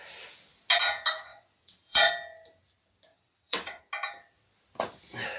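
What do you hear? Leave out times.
Hands working the oil filler cap and dipstick on a stopped Grip 13 hp generator engine to check the oil: about five sharp knocks and clicks.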